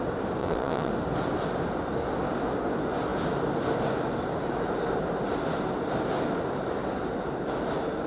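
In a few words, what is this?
subway train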